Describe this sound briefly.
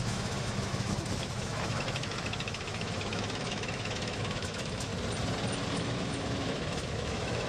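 Ford Maultier half-track's V8 petrol engine running as it drives on its tracks, the steel track links clattering rhythmically.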